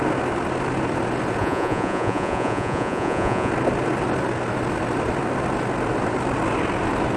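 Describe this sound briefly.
Steady road noise heard from inside a car cruising at about 88 km/h: tyre rumble on the expressway with a constant low engine hum.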